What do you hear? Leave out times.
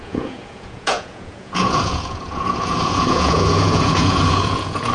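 Distributor test machine with a Hudson Jet distributor mounted, the distributor not yet oiled.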